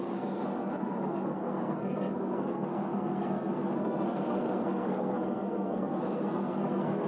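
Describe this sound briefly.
Steady hum of a train standing at a station, with faint indistinct voices in the background.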